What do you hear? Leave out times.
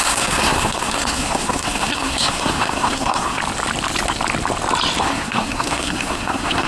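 Sauce bubbling and popping steadily as a whole chicken simmers in a steel wok over a wood fire.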